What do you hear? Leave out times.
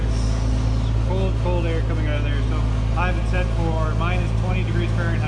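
Trailer refrigeration (reefer) unit running cranked up, a steady low hum heard inside the trailer, running to freeze out wax moth in stored brood comb.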